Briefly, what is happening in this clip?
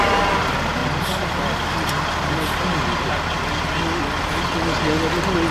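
Large mobile crane's diesel engine revving under load as it lowers a precast concrete culvert section.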